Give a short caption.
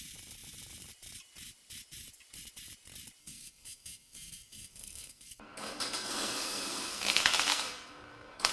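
MIG welder laying short welds on a steel patch panel, a crackling hiss in runs broken by brief pauses.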